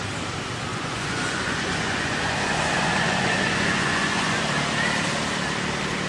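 Steady outdoor background rush with a low hum, swelling a little in the middle and easing again.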